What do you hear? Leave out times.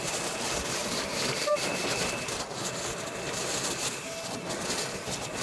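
Milwaukee M18 FUEL dual-battery wet/dry shop vacuum running on its low setting, with wood chips rattling as they are sucked up the hose.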